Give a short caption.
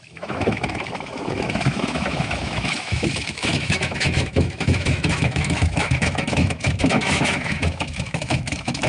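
Small fishing boat at sea.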